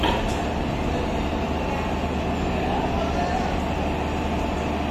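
Steady low hum and rumble of a standing WAG-7 electric locomotive, its cooling blowers running, with one short knock just after the start.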